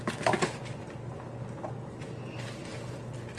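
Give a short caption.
Hand-breading shrimp: scattered light taps, clicks and crunches as fingers and a fork work in plastic bowls of beaten egg and crushed cheese-puff crumbs.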